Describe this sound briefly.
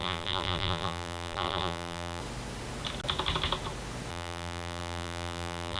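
Computer keyboard being typed on in several short bursts of rapid key clicks with pauses between: shell commands being entered at a terminal.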